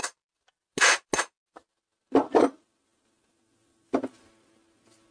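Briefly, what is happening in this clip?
Sharp knocks of a block of wood tapping a ceiling fan's metal body and cover to seat the cover evenly onto the body: about eleven taps, in quick runs of two to four with short pauses between.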